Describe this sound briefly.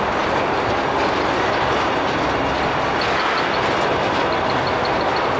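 Empty autorack freight cars rolling slowly past: a steady rumble and clatter of steel wheels on the rails.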